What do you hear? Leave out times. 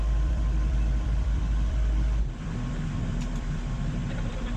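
Heavy equipment engine running steadily.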